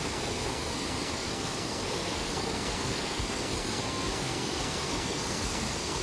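Fast mountain river rushing over boulders in white-water rapids: a steady, loud rush of water.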